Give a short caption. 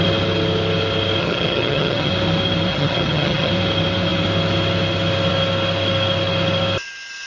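Metal lathe running while a carbide insert tool turns a 1045 medium carbon steel bar: a steady mechanical hum with a whine of several steady tones.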